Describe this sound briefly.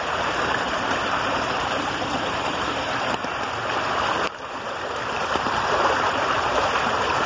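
Rainwater runoff rushing steadily down a shallow channel and splashing over rock and a concrete lip.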